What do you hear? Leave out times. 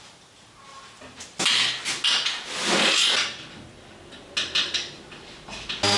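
Scattered knocks and short noisy bursts.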